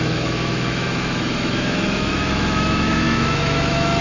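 Subaru Legacy B4 3.0R's EZ30 flat-six boxer engine free-revving in park, held steady at about 2,500 to 3,000 rpm and edging slightly higher near the end. Heard from inside the cabin.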